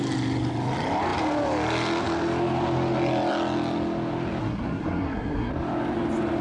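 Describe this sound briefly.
Racing jet boat's engine running hard.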